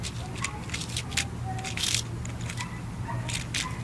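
Scattered small clicks and gritty scrapes as a Thomas & Friends Take-n-Play diecast metal Stephen engine is handled and rolled on a rough brick.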